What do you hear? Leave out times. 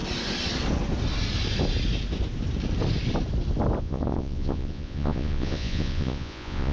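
Solar-powered electric miniature railway locomotive running along the track with its passenger wagons, a steady running noise with the wheels clicking over the rail joints.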